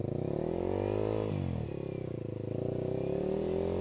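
Yamaha R15's single-cylinder engine revved in two pulls while the bike is bogged in deep mud and being walked out. The revs rise, fall off sharply about one and a half seconds in, then climb again and hold.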